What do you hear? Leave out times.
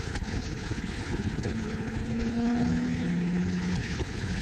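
Cars at highway speed.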